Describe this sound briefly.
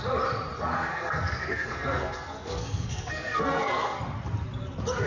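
Basketball bouncing on a hardwood gym floor amid indistinct shouts and chatter from players and onlookers, all echoing in a large gymnasium.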